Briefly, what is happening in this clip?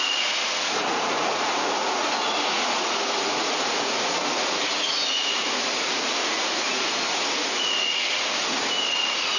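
Loud, steady rushing of water through a boat ride's flume in the dark, like a waterfall.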